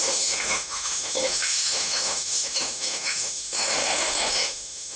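Metal ladle stirring and scraping in an aluminium pressure cooker, with many short clatters, while spices, cashews and onion sizzle in hot ghee.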